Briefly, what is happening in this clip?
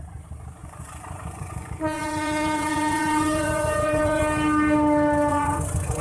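Freight train hauled by two CC 201 diesel-electric locomotives passing close by and sounding its horn.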